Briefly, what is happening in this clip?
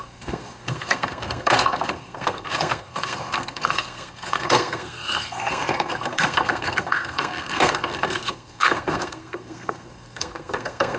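Hard plastic parts of an Epson ET-2720 ink tank unit and printer housing being handled and pressed into place: scattered clicks, taps and small rattles over soft rubbing.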